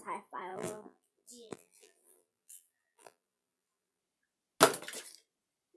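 A brief indistinct child's voice, then a sharp click about one and a half seconds in and a loud, short clatter near the end.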